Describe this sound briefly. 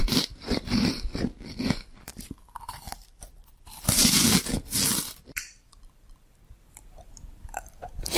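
Close-miked crunchy bites and chewing of food, in separate bursts with short quiet gaps between them.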